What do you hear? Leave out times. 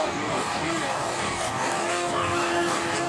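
Large-scale radio-controlled aerobatic airplane in flight.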